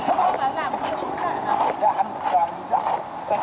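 Indistinct chatter of other people talking nearby, with scattered footsteps tapping on a glass walkway floor.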